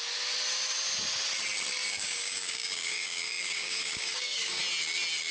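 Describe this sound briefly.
Electric angle grinder with an abrasive sanding disc grinding a steel knife blank made from a chainsaw bar: loud, steady grinding hiss over a motor tone. The tone sags and recovers as the disc is pressed on.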